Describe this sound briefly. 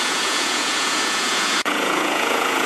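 Rescue helicopter running on the ground with its turbine engines and main rotor turning: a steady rushing noise with a high turbine whine. The sound shifts abruptly a few times where the footage is cut.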